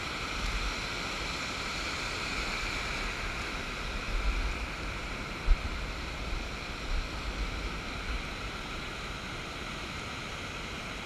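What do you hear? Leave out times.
Steady wash of surf around the wading angler, with wind buffeting the microphone in low rumbles now and then and a few sharp knocks.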